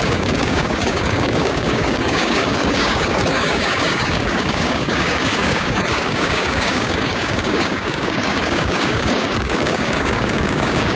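Wind buffeting the microphone: a loud, constant, uneven rushing with a low rumble.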